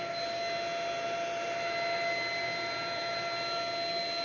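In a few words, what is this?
blower motor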